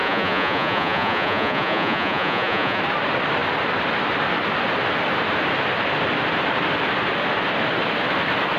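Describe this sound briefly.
Steady rush of falling and spraying water from a water-park play structure's fountains and jets.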